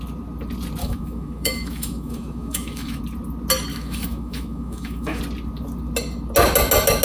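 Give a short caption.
Hand potato masher mashing chickpeas in a glass mixing bowl, clinking against the glass.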